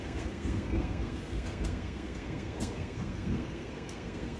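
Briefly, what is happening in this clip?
TTC streetcar heard from inside, rolling along its rails: a steady rumble of wheels and motors, with scattered knocks and clicks from the track.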